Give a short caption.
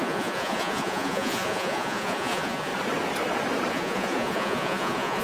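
Shallow rocky stream flowing steadily, with a few faint small splashes and ticks from hands washing things in the water.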